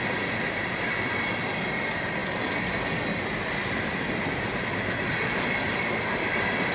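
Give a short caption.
Herzog ballast cars of a Union Pacific rock train rolling steadily past, wheels rumbling on the rail, with a continuous high wheel squeal over it.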